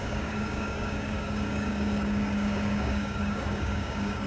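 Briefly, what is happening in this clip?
Old Basel tram running on its track, heard from inside near the driver's cab: a steady electric motor hum over the rumble of wheels on rails.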